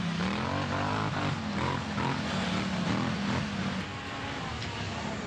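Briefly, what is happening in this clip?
ATV engine running hard, its revs rising and falling as it is worked along the trail.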